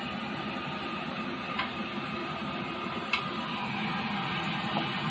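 Food frying in oil in a pan on the stove: a steady sizzle, with two light clicks about two and three and a half seconds in.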